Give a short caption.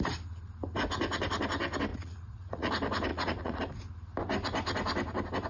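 Scratch-off lottery ticket being scratched by hand, the coating rubbed off in rapid back-and-forth strokes that come in several bursts with short pauses.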